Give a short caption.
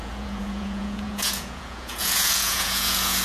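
Electric arc welding on steel container braces.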